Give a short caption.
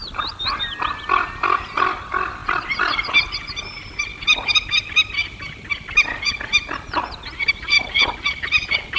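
Peregrine falcon chicks calling faintly in the nest.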